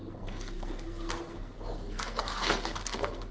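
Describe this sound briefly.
Coarse rock salt spooned into a plastic bottle of water: gritty rattling bursts.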